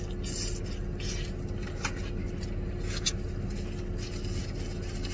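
Steady low hum of a car idling, heard inside the cabin. Over it come scattered short clicks and smacks of a man chewing a mouthful of chicken panini.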